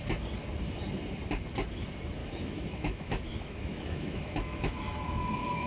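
Koleje Dolnośląskie Newag Impuls electric multiple unit rolling slowly past, with a steady rumble and wheels clicking over a rail joint in pairs, about every second and a half, as each bogie crosses it. A faint steady whine comes in near the end.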